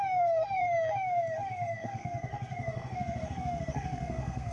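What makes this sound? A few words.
siren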